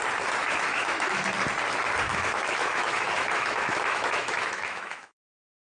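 Audience applauding: dense, steady clapping that cuts off suddenly about five seconds in.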